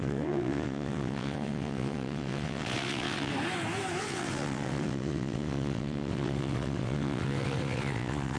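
A column of motorcycles riding past one after another, many engines running at once, their pitch rising and falling as each bike goes by.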